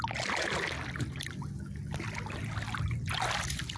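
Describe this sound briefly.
Water splashing and sloshing as someone wades through shallow water.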